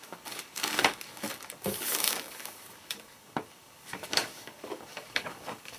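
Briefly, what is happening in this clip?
Paper and plastic wrapping crinkling and rustling in irregular bursts as items are pulled out of a packed box by hand.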